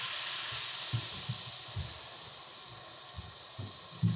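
Baking soda and vinegar reacting in oobleck: a steady, faint fizzing sizzle of tiny bubbles popping. A few soft low bumps come through, the loudest about four seconds in as a glass of vinegar is tipped in.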